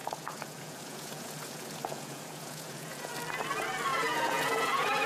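A pot of water boiling, with scattered pops and bubbling over a low steady hum. In the second half a wavering tone rises and swells louder.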